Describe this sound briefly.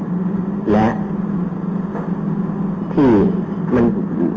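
A steady low hum with hiss underneath, broken by a man's voice saying a few short words.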